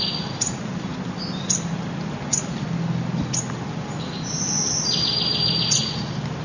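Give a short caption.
Bird chirps.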